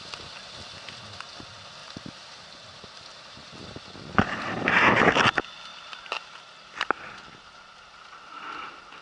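A truck and trailer wading through shallow water over ice: low steady noise with scattered small crackles, and a loud rushing noise for about a second near the middle, followed by a couple of sharp clicks.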